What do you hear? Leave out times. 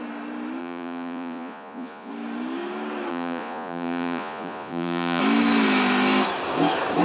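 Rally cars passing on a gravel stage, engines revving hard with the pitch rising and dropping through gear changes over a hiss of tyres on loose gravel.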